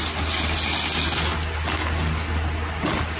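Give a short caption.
Packaging being handled and opened by hand: irregular rustling and crinkling, with a few short sharp crackles. A low steady hum runs underneath.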